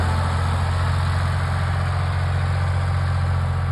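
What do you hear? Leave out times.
Ford tractor engine running steadily while pulling a working John Deere 410 round baler.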